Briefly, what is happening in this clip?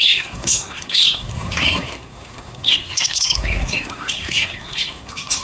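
A flock of budgerigars chattering.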